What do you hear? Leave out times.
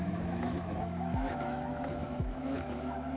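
White BMW M4 coupe drifting: the engine revs climb in repeated rising sweeps and drop back several times as the driver shifts or lifts, with the tyres squealing as they slide.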